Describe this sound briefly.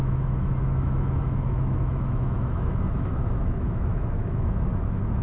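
A car's engine and tyre road noise heard from inside the cabin while driving: a steady low engine drone that wavers slightly in pitch, over continuous road rumble.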